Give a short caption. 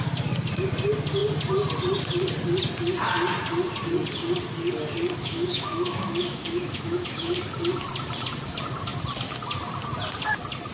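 Outdoor birdsong: scattered chirps and short calls.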